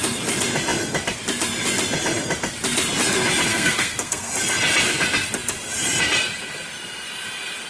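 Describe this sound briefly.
EP20 electric locomotive and its double-deck passenger coaches passing at speed.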